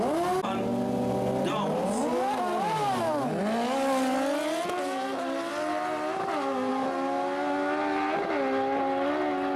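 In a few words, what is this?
motorcycle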